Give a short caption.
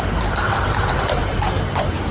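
Household Cavalry horses' shod hooves clip-clopping on cobbles, irregular sharp knocks over a low background rumble.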